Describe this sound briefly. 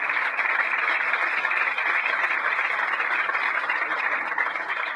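Crowd applauding.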